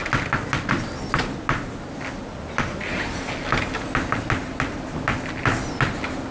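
Chalk tapping and clicking against a blackboard while writing numbers: a run of sharp, irregularly spaced taps.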